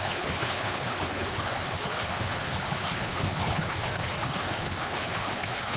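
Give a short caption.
Watermill.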